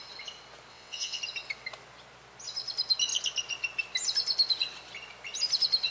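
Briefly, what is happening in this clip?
Bald eagle calling.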